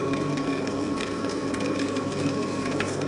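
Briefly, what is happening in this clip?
Compact electric screw oil press running steadily while pressing hemp seeds: a continuous motor and screw hum with faint scattered crackles.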